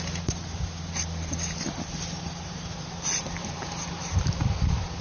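Pug puppy snuffling and moving about in grass, a few faint short sniffs and soft thuds, with one sharp click about half a second in.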